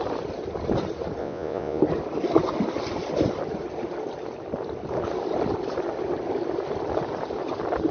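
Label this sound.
sea waves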